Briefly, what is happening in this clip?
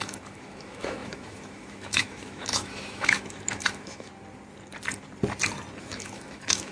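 Close-miked chewing of rice and curry eaten by hand.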